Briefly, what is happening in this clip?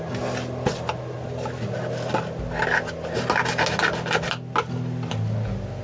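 Cardboard boxes being handled and shifted.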